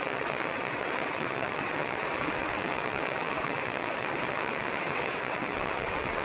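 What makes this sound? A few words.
stream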